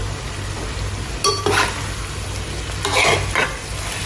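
Metal spoon stirring pork fry in a metal pot, with a few sharp scrapes against the pot about one and a half seconds in and again around three seconds in, over a low sizzle of frying.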